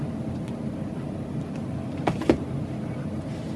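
Steady low room hum with two short knocks about two seconds in, from a hardcover book being handled and set down.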